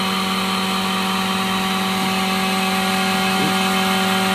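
Vacuum pump running steadily, holding vacuum on bagged carbon fibre foil skins during resin infusion: an even hum over a constant hiss.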